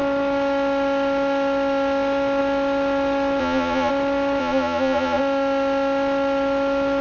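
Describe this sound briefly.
Electric motor and propeller of a radio-controlled aircraft, heard loud and close through its onboard camera, running with a steady whine at nearly constant pitch.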